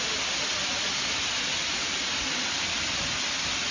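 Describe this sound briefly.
Natural gas rushing out of a ruptured gas pipe, a steady unbroken hiss.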